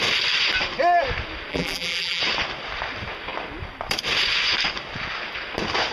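Rifle fired at a slow, uneven pace, about five sharp shots, each report followed by a short echo.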